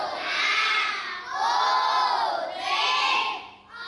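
A class of schoolchildren shouting together in unison, three long drawn-out phrases whose pitch rises and falls, a group thank-you to the book donor.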